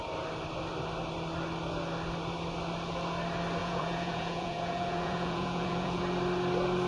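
Seibu 2000-series electric train running, its traction motors and running gear giving a steady low hum. A higher tone comes in about three and a half seconds in, and the sound grows louder toward the end as the train picks up speed.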